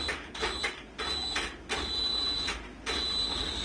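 ARRMA Senton 4x4 RC truck's electric motor whining at a high, steady pitch in about five bursts of throttle, each with a rough rushing noise under it, as it strains to drag a 40 lb dumbbell on a hitch.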